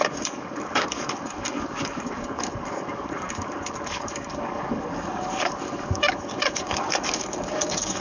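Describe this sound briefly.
Irregular light metallic clicks and clinks of hand tools and spark plugs being handled while the motorcycle's spark plugs are worked on, over a faint steady hum.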